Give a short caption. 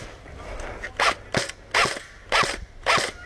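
Airsoft guns firing.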